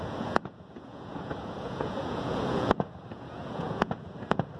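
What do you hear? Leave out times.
Fireworks bursting overhead: about six sharp bangs at uneven intervals, over the steady rush of Niagara Falls.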